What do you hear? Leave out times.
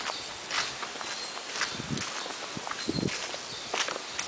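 Footsteps crunching along a forest trail of leaf litter.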